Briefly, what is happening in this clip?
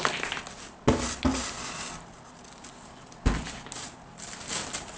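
Polythene grow bag crinkling and rustling as rubber-wood sawdust is tipped into it from a plastic basin and the bag is handled, with a few sharp knocks.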